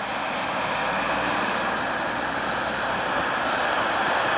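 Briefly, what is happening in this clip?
A Canadian Light Rail Vehicle (CLRV) streetcar approaching on its track: a steady running noise that grows gradually louder as it nears.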